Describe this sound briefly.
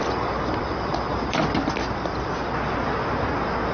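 A few short scuffing steps on hard ground.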